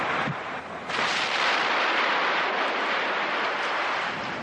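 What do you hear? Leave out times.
The old stone arch bridge collapsing into the river.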